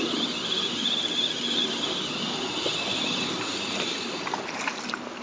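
Spinning reel being cranked steadily as a lure is retrieved, a faint high whir, over water and wind noise around a small inflatable boat, with a few light clicks near the end.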